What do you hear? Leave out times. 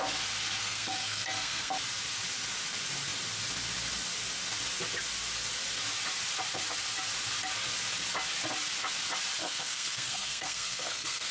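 Sliced onion and capsicum sizzling in hot oil in a frying pan while a metal spoon stirs them, scraping and clicking against the pan.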